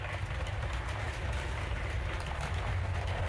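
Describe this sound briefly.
HO-gauge model electric train rolling over KATO Unitrack and a hand-built diamond crossing, its wheels clicking over the rail gaps and joints. The rolling noise grows slowly louder as the train comes closer.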